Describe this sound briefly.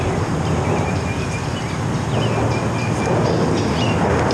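Steady rumble of traffic on the highway bridge overhead, with a few faint high chirps over it.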